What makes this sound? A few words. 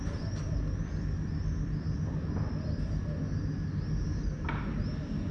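birds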